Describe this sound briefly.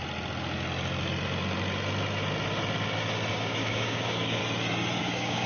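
Farm tractor's diesel engine running steadily as it hauls a heavily loaded sugarcane trolley, working under load.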